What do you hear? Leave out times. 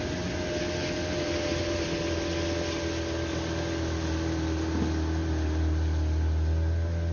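Boat engine running steadily as the boat cruises.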